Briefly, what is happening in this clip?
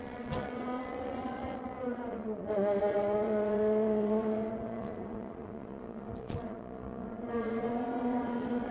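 Honda Civic Type R (FD2) 2.0-litre four-cylinder VTEC engine and exhaust running at steady revs, its note dipping in pitch and climbing back a few times, in a road tunnel.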